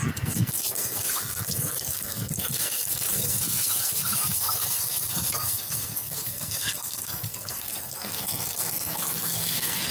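Muddy water from wet classifying is poured out of a plastic bucket into a sluice box: a trickling pour that grows louder about two and a half seconds in, then slowly tapers off.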